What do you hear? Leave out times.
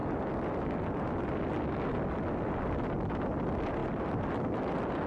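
Steady wind noise rumbling on the camera microphone, with no clear hoofbeats standing out.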